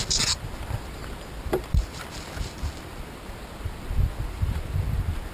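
Scratching and rustling handling noise close to the microphone. A single sharp knock comes a little under two seconds in, and low wind rumbles on the mic near the end.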